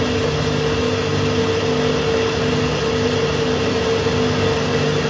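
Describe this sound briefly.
Steady hiss with a constant low hum and no other distinct sound: the background noise of an old broadcast recording.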